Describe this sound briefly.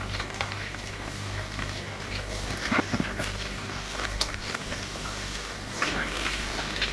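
Irish Setter puppies eating dry kibble together from a metal feeding dish: a steady mass of crunching, chewing and small clicks of kibble against the dish, with a few louder knocks. A steady low hum runs underneath.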